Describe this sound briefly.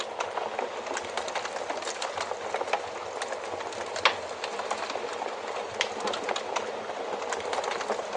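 Wood fire crackling in a fireplace, faint.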